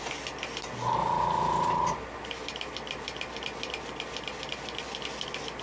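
An airbrush fired in one short burst of about a second at high air pressure to splatter paint, a hiss of air with a steady whistle-like tone, just after a sharp click. A fast run of light ticks follows.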